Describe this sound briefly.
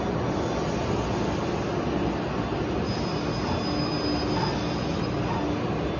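Thermwood CNC router running under power, its spindle and 10 HP vacuum hold-down pump making a loud, steady machine noise with a steady hum.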